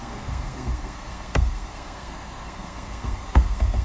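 A few keystrokes on a computer keyboard: a single sharp click about a third of the way in, then a short cluster of clicks near the end, over a low background rumble.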